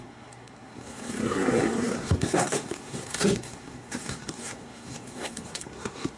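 Scissors slitting the packing tape on a cardboard box: a rasping scrape builds about a second in as the blade is drawn along the tape, then come a few sharp snaps and clicks of the blades and cardboard, with lighter clicks after.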